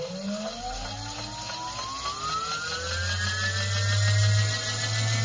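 Sondors Metacycle electric motorcycle's rear hub motor whining as it spins the rear wheel up on a stand under throttle. The whine rises steadily in pitch and levels off near the end, with a low hum joining about halfway.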